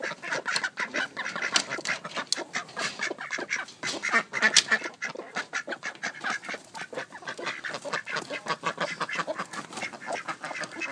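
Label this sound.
duck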